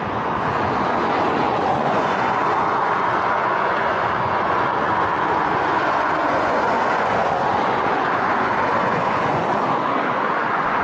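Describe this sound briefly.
Jet engines of a Boeing 737-800, CFM56 turbofans, running at taxi power as the airliner taxis and turns onto the runway.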